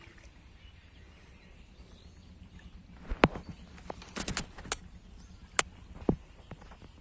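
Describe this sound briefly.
Shallow muddy water splashing and sloshing as hands grope through it to catch fish.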